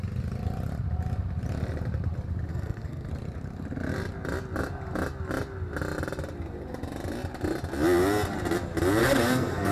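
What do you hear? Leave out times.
Dirt bike engine on an enduro trail, revving up and down in repeated surges as the throttle is worked.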